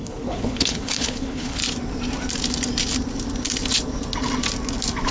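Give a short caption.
Green leaves rustling and crackling as they are crumpled and pushed into the open ends of bamboo tubes to plug them, in a quick run of crackles.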